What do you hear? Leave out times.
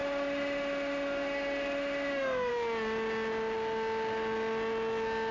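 A radio-controlled model airplane's motor and propeller, heard close up from a camera on board the flying plane.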